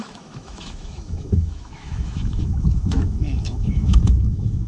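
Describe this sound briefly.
Gusty wind rumbling on the microphone on the front deck of a bass boat.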